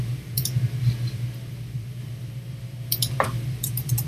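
A few faint computer mouse clicks, a pair about half a second in and a cluster near the end, over a steady low hum.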